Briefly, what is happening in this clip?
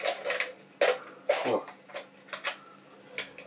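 Irregular metallic clicks, taps and scrapes of a screwdriver working against small metal parts as the clockwork drive mechanism of an AKS-1r aerial movie camera is pried loose from its housing, with a faint steady hum underneath.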